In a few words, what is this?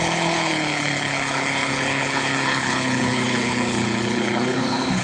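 fire pump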